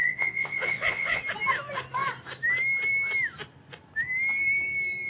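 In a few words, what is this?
whistling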